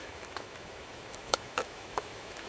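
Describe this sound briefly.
Hultafors OK4 bushcraft knife's Scandi-ground blade cutting into a green stick while carving a pot hanger. It makes a few faint, separate scrapes and clicks.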